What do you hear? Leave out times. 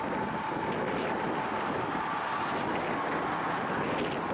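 Freight train of covered hopper cars rolling slowly through a curve: a continuous rumble of wheels on rail with a steady, slightly wavering squeal from the wheels grinding against the rail.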